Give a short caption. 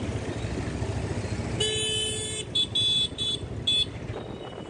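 Busy street traffic heard from a moving vehicle, with a steady low rumble of engines and tyres. Vehicle horns honk over it.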